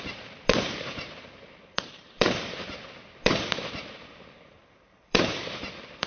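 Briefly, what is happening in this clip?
A 25-shot, 30 mm fireworks cake firing shot after shot.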